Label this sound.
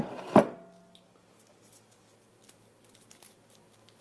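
paper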